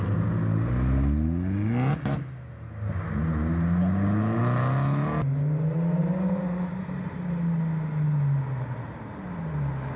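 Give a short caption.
Modified cars pulling away one after another, among them a yellow Honda Civic hatchback and a purple widebody Nissan 350Z with its V6. The engines rev hard, their pitch repeatedly rising and falling as they accelerate and change gear.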